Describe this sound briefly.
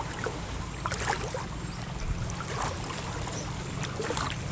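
Shallow seawater lapping and sloshing at the shoreline in irregular splashy surges.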